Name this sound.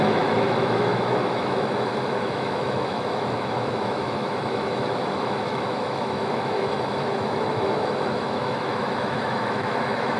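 vehicle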